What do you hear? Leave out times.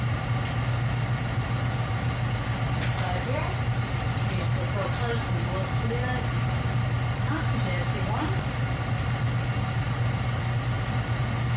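A steady low machine hum.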